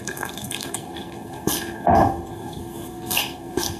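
A spoon stirring water into crumbly flour-and-butter pastry dough in a bowl: one heavy knock about two seconds in, then a few light scrapes and clicks.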